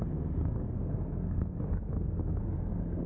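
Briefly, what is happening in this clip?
Yamaha XMAX 300 scooter riding along, its single-cylinder engine running steadily with a low drone under a constant rush of air and road noise.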